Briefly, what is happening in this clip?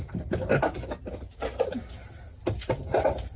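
Household handling noises: scattered light knocks, clicks and rustles of things being moved.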